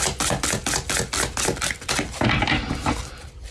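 A deck of tarot cards being shuffled by hand: a quick run of crisp card clicks and flutters that thins out and stops near the end.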